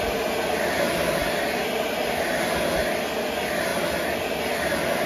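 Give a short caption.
Electric heat gun running steadily, blowing hot air over freshly airbrushed white paint on metal spinner blades to set it: a constant rush of air with a humming note in it.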